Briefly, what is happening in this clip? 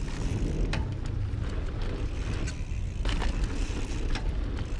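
Mountain bike ridden fast down a dirt jump trail: tyres rolling on dirt and the bike rattling, with heavy wind buffeting the microphone. Sharp knocks come a few times as the bike lands off jumps.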